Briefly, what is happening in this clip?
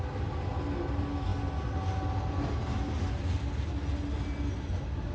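Loaded-or-empty freight train of steel coal hopper cars rolling past at steady speed, wheels clacking over the rail joints under a dense rumble. A few steady ringing tones come and go within it.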